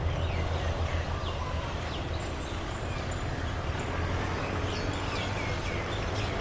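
Birds calling with many short, falling chirps over a steady low rumble.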